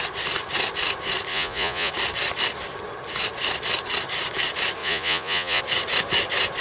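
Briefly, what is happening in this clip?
Bow drill spinning a wooden spindle in a fireboard: a rhythmic rubbing with a high squeak on each back-and-forth stroke of the bow, friction building heat for an ember.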